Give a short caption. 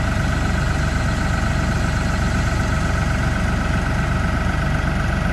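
LS compact tractor's diesel engine running steadily as its front loader pushes the wooden tower blind upright.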